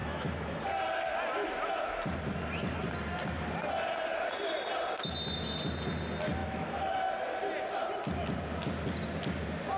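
Arena crowd chanting in a repeating cycle about every three seconds, each chant line answered by a burst of fast, heavy drum beats. A brief high whistle-like tone sounds about five seconds in.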